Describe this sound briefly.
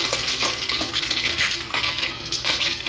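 Wall-hung Sloan urinal flushing.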